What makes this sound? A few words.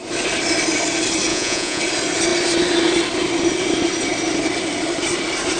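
power tools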